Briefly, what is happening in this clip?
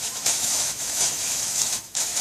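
Rustling as a plush stuffed toy is handled and pulled out of a big bag, in uneven rustles that come and go.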